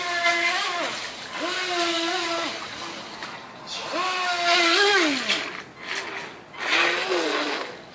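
Electric motor of a Hobbyking Serpent 2 Mini V-Hull RC racing boat whining in short bursts of about a second, four times, each ending with a quick fall in pitch, with a hiss of water spray.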